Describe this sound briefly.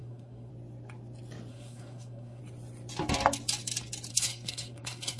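Metal pipe tool scraping and picking inside the bowl of a corn cob pipe: bursts of quick clicks and scrapes.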